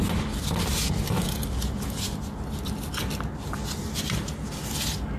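Scattered plastic clicks and knocks with handling rustle as an electric window motor is wiggled loose and lifted out of a car window regulator; the sharpest clicks come in the first second or so, and two more about three and four seconds in.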